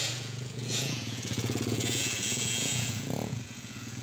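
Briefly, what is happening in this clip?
250cc motocross dirt bike engine revving hard in repeated surges, its pitch rising and falling over and over as the throttle is opened and closed, with short drops where the engine falls back.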